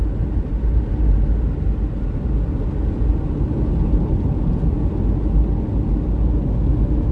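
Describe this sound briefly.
Steady low rumble of road and engine noise heard from inside a car driving along a paved road.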